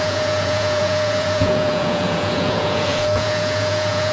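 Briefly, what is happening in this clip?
Vacuum cleaner motor.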